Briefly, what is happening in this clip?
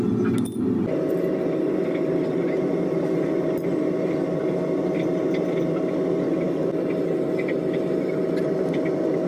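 A loud, steady low hum runs throughout, with faint irregular ticks and scrapes on top.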